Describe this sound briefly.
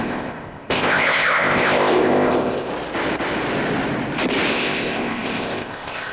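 Heavy battle gunfire.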